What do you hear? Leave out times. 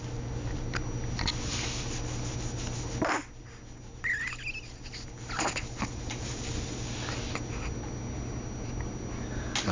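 Newborn baby's small grunts and squeaks, short and scattered, a few of them rising and falling in pitch, with a steady low hum underneath.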